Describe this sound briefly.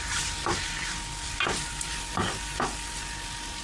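Wooden spatula knocking and scraping against a non-stick frying pan while turning pieces of chicken frying in oil: about six short taps spread out, over a faint sizzle.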